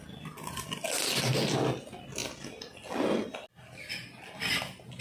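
A crisp puri shell crunching in the mouth as it is bitten, about half a second in, followed by a few fainter chewing sounds.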